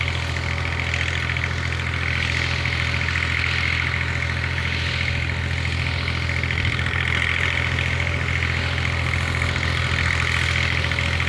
Radojewo, Poligonowa Road - sowing grains
a farming couple on a tractor sowing grains.
Polska, European Union, 25 April, 12:07